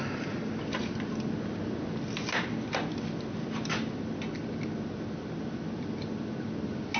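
A few light metallic clicks and taps from a hand-held measuring tool being handled and set against a crankshaft's counterweight, the last one ringing briefly, over steady low shop room noise.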